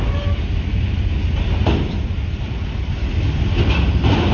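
Diesel engines of intercity coach buses rumbling as the buses drive past in a queue, with a couple of sharp knocks, one about two seconds in.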